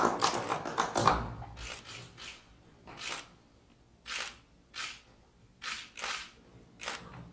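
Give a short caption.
Audience applauding.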